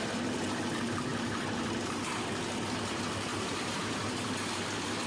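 Chain link mesh machine running steadily, drawing wire through its die and turning it out as cut zigzag strands: a steady drone over dense mechanical noise.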